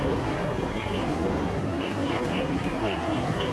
富山護漁區, Beinan Township - Tide
Tide, Birds singing, Sound of the waves, Traffic Sound
Zoom H2n MS +XY
Beinan Township, Taitung County, Taiwan